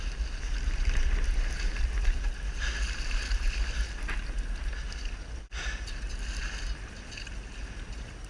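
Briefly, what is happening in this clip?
Choppy seawater slapping and splashing against a kayak hull.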